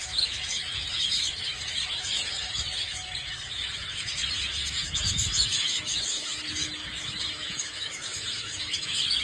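A flock of budgerigars chattering continuously, many high twittering chirps overlapping, with a low rumble underneath that swells about five seconds in.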